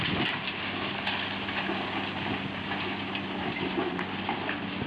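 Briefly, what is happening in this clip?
Demolition excavator's diesel engine running while its hydraulic crusher jaw bites into a reinforced-concrete wall, with many sharp cracks and clatters of breaking concrete and falling debris.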